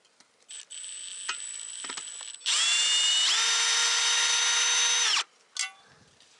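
Cordless drill running at a steady pitch for about three seconds, stepping up in speed partway through, then stopping suddenly. A fainter high whine comes before it.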